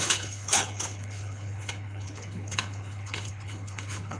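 Two dogs eating wet food from stainless steel bowls in a wire stand: quick, irregular clicks and clinks of tongues and teeth against the metal bowls as they lick and chew. A steady low hum lies underneath.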